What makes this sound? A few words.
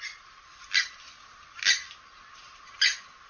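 swamphen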